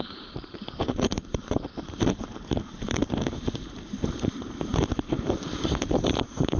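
Water sloshing and splashing in irregular strokes as a person wades through waist-deep water, with wind buffeting the microphone.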